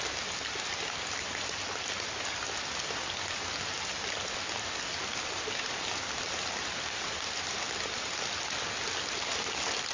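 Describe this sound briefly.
Steady rain with many separate drops pattering on a surface.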